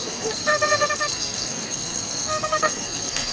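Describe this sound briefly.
Night ambience: crickets trilling steadily.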